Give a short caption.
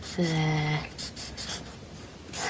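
Pen scratching across paper in short, quiet strokes as words are handwritten.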